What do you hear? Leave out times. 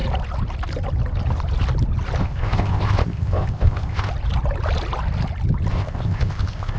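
Kayak paddle strokes splashing in the water, with water trickling off the blades, over a steady low rumble of wind on the microphone.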